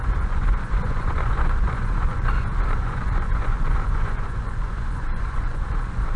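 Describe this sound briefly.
A car driving slowly on a gravel road, heard from inside: a steady mix of engine hum and tyre-on-gravel noise.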